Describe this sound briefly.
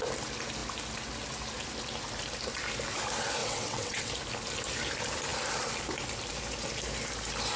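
Chicken curry simmering in a pot on the stove.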